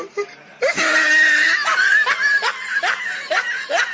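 A person laughing hard: a loud burst of laughter about a second in, then a run of short, rising, squealing laughs about three a second.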